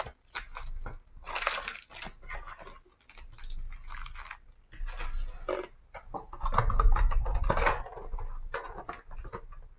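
Foil-wrapped 2020 Panini Donruss Optic Football trading card packs crinkling and rustling as they are pulled out of the cardboard box and stacked on the table, in irregular handling strokes, loudest about six and a half seconds in.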